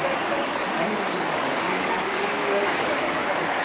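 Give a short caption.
Heavy rain falling in a steady hiss.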